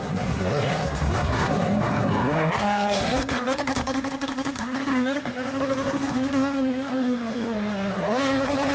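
Ford Fiesta WRC rally car's turbocharged four-cylinder engine at high revs as the car drives through a corner. The pitch climbs, then holds high, with a cluster of sharp cracks about three seconds in. It dips briefly and jumps back up near the end.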